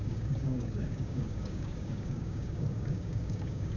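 Steady low rumble with a fainter wash of noise above it, the open-air sound aboard a small outboard boat at sea; no single knock or call stands out.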